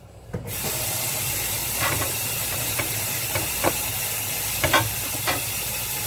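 A steady hiss switches on abruptly about half a second in and runs on evenly, with a few light clicks and taps of handling over it.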